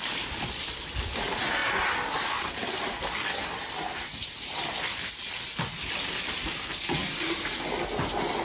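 Steady hiss with scattered light clicks, like food sizzling.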